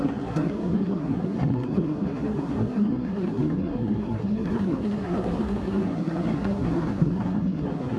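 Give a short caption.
Heavy rain pouring in strong, gusting wind.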